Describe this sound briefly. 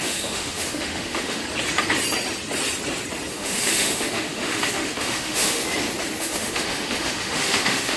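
Passenger train running on the tracks, its wheels clicking over the rail joints with some squeal.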